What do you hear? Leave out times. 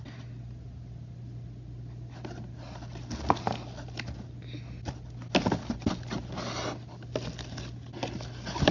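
Cardboard rustling and scraping as hands open the flaps of a homemade cereal-box vending machine and drop small toy figures inside, with scattered light knocks.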